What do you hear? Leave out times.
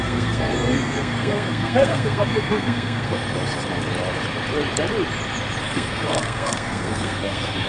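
Radio-controlled O&K model hydraulic excavator working, its pump and motors giving a steady mechanical hum with several fixed tones, with voices in the background.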